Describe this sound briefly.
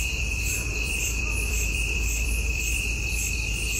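Crickets chirping in chorus: one steady, unbroken high trill with a faster, evenly pulsing chirp layered above it.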